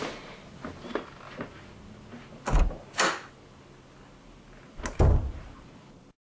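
Door sounds in a house: a few light clicks and knocks, a heavy thud about two and a half seconds in followed at once by a sharp click, and another heavy thud a couple of seconds later; the sound cuts off suddenly near the end.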